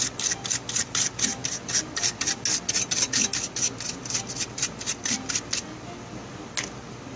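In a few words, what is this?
Blu-ray player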